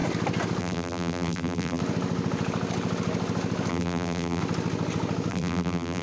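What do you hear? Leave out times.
A small engine running steadily, mixed with splashes and slaps from live fish thrashing in a crowded net as they are scooped out by hand.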